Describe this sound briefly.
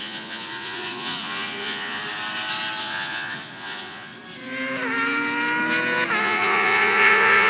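Sport motorcycles at speed on a race track, engines climbing in pitch and dropping back with each upshift as they accelerate through the gears and grow louder.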